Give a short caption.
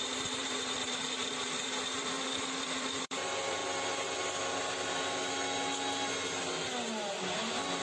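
Electric mixer-grinder motor running at full speed, grinding ginger-garlic paste in its steel jar.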